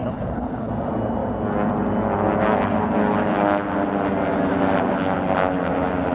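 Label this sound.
aircraft engine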